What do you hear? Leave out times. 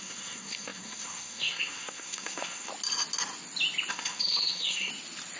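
Birds giving short falling chirps over a steady high-pitched hum.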